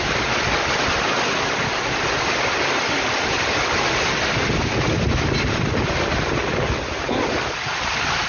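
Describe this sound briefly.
Strong wind gusting through trees during heavy rain, a steady rushing noise.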